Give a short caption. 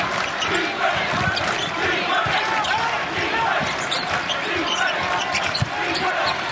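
Arena crowd noise of many voices over a basketball being dribbled on a hardwood court.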